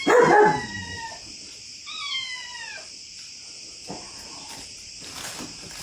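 A dog barks twice in quick succession about half a second in. High, thin calls that fall in pitch come three times, the last near the end, over a steady high hiss.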